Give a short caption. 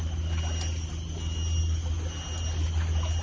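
A fishing rod being cast.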